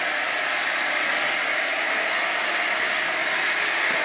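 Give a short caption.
Multi-blade log rip saw running steadily as a conveyor feeds a log through its blades, a loud continuous machine noise.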